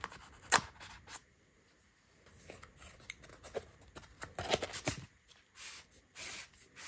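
Cardboard box being opened by hand and a palm rest slid out of its paper sleeve: scattered clicks from the flap, then rustling and scraping of packaging.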